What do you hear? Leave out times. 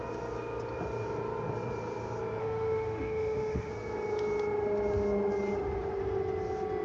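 Seibu 2000 series electric train (set 2085F) running, its motor and gear whine falling slowly in pitch as the train slows, over a steady rumble of wheels on rail.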